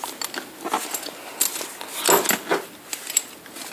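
Handling of a Louis Vuitton Monogram Olympe handbag: scattered light clicks and rustles with faint metallic clinks from its gold-tone hardware. The loudest knock comes a little past two seconds in.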